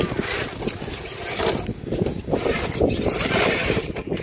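Traxxas TRX-4 Bronco RC crawler working over rocks and loose dirt: irregular crunching and knocking of its tyres and chassis on stone and soil.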